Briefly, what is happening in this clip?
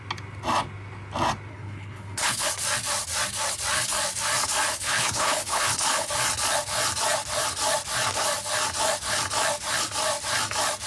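Five slow file strokes across the stainless steel fret ends at the edge of an ebony fretboard.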